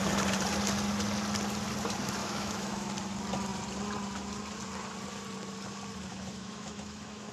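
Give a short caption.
Small hatchback driving slowly through a flooded, muddy road: a steady engine hum with water swishing and splashing around the tyres, fading steadily as the car moves away.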